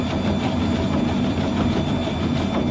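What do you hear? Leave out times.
Motorized treadmill running at speed with a steady motor hum.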